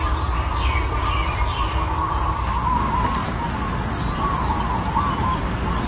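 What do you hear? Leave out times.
Songbirds chirping steadily.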